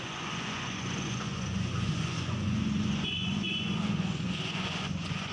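Street traffic with small engines running, one motor growing louder about one and a half seconds in and holding for a few seconds. A brief high tone sounds about halfway through.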